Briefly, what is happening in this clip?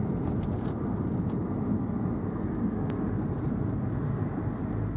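Car driving along a road, heard from inside the cabin: a steady low rumble of engine and tyres with a constant engine hum.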